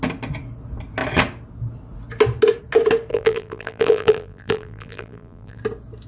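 Kitchen utensils clinking and knocking against dishes, a quick run of sharp clinks, some with a short ringing tone, thickest from about two and a half to four and a half seconds in, over a low steady hum.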